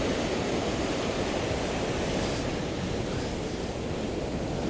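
Ocean surf breaking and washing up over a sandy beach, a steady rushing noise.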